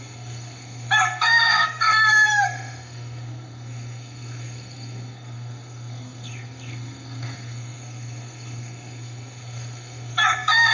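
Crossbred gamecock rooster crowing twice, about nine seconds apart: each crow is a short first note followed by longer held notes that end in a falling drawl.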